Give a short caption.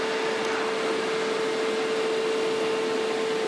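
Multicam 2412 CNC router's spindle running with a steady high whine of several held tones as it cuts a clear plastic sheet, with swells of cutting noise now and then.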